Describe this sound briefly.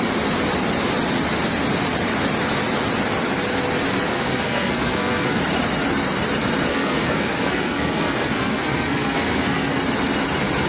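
Seed cleaner and gravity separator running while cleaning cumin seed: a steady, even mechanical noise that does not change, with seed streaming off the machine's outlet.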